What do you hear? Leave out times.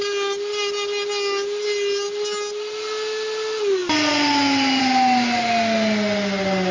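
Table-mounted wood router running at full speed as a wooden piece held in a jig is pushed past the bit, its steady whine dipping slightly as it cuts into the wood.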